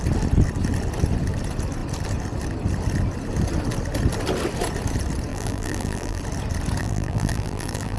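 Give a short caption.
City street noise heard from a moving bicycle: a steady low rumble of wind and road noise, with traffic around it and a few light clicks.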